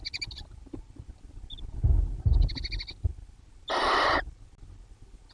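Barn owls in a nest box: short, buzzy chittering calls three times, a pair of dull thumps about two seconds in, and a half-second hiss about three and a half seconds in.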